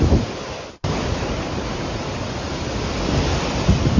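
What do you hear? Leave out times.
Hurricane-force wind gusting through trees and palm fronds with wind-driven rain, buffeting the phone's microphone.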